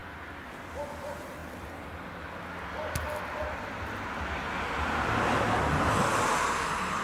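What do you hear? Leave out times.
A car driving past.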